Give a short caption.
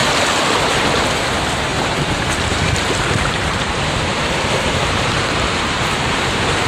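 Sea waves washing against rocks, with wind buffeting the microphone.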